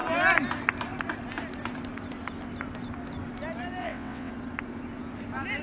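Cricket players shouting calls across the field, in a burst at the start, once around the middle and again near the end, with scattered sharp clicks in the first few seconds over a steady low hum.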